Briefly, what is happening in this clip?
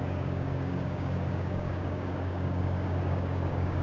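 Lake freighter John G. Munson passing close by: a steady low drone from its engine and propeller under the rushing churn of its wake.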